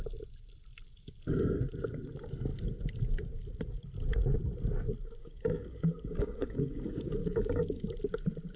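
Muffled underwater gurgling and sloshing with many scattered knocks, heard through a camera held under the sea.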